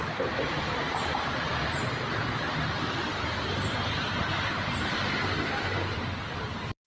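Steady rumble of road traffic, which cuts off abruptly near the end.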